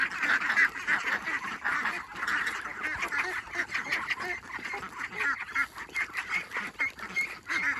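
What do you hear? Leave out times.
A flock of domestic ducks quacking loudly as they crowd around feed at feeding time.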